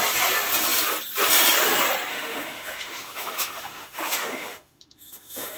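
Garden hose spray nozzle jetting water onto the side of an aluminium jon boat hull: a steady hiss of spray and spattering water. It stops for about half a second a little before the end, then starts again.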